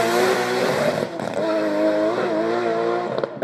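Car sound with squealing tyres: a loud, steady pitched whine that wavers about halfway through. A single sharp crack comes near the end, then the sound fades out.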